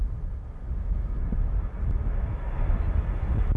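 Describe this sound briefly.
Jet airliner at takeoff power passing by, the Airbus A350's Rolls-Royce Trent XWB engines.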